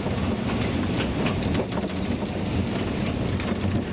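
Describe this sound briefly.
A narrow-gauge steam train running, heard from inside the carriage coupled behind the locomotive: a steady low rumble with scattered clicks from the wheels and track.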